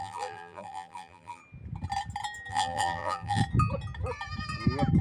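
Goats bleating several times in their pen, the clearest calls coming a little past the middle, with scattered clicks and knocks between them.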